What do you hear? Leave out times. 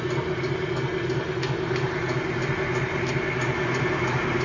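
Viceroy Sharpedge stone grinder running: its three-phase induction motor, fed from an inverter at 29 Hz so it turns well below its rated speed, drives the grinding stone with a steady hum and a fast, even rattle.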